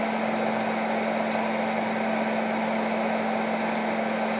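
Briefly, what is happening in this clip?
Microwave oven running: a steady low hum over an even rushing noise.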